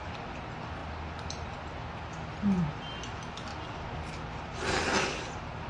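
Close-up eating sounds: faint wet mouth clicks and chopstick taps, a short low hum about two and a half seconds in, and a slurp of noodles a little after four and a half seconds in, the loudest sound.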